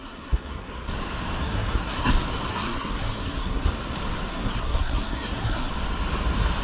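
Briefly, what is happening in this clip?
Rushing whitewater of a river rapid heard from a kayak, with a deep rumble and wind buffeting the camera microphone. A handful of sharp knocks or splashes stand out.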